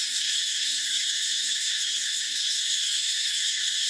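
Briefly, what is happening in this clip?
A steady, high-pitched hiss that holds at one level and never changes.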